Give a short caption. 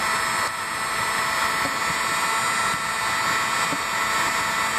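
Heat gun running steadily, blowing hot air with a fan whine over a rush of air, as it melts HDPE plastic packed into a socket mold.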